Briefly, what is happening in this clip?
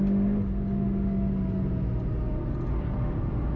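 The turbocharged 2.0-litre four-cylinder of a VW Golf 7.5 GTI TCR, heard from inside the car on track.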